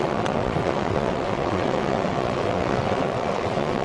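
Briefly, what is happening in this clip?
Steady rumble of a passing train.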